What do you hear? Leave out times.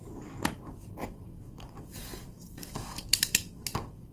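Hands handling a cardboard figure box, with scattered sharp clicks and short rustles, and a snap-off utility knife slitting the tape seal on the box's end flap.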